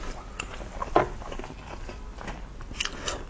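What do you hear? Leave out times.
Close-miked eating of luosifen rice noodles in broth: slurping and chewing in short bursts.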